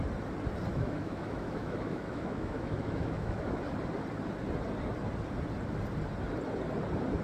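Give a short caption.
Steady low rushing background noise.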